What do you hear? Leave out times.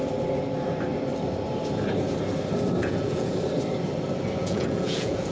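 Electra 100 stone melangeur running: its granite rollers turn on the granite base inside the rotating steel drum, a steady grinding rumble with scattered light clicks.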